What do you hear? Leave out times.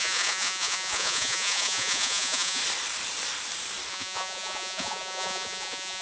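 Raw pork intestines sizzling on a large hot iron griddle as they are emptied onto it from plastic bags.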